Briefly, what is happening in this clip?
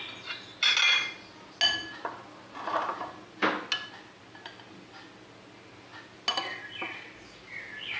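Metal spoon stirring rice and diced vegetables in a glass bowl, with irregular clinks of the spoon against the glass and a few louder knocks.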